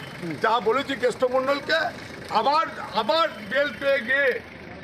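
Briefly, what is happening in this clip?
A man speaking in a raised voice, in quick continuous phrases.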